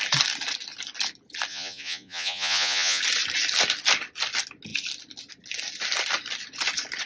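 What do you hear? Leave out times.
Thin plastic zip-lock bags crinkling and rustling in the hands as nail tips are put back into a bag and the bag is pressed and closed, in irregular stretches with short pauses.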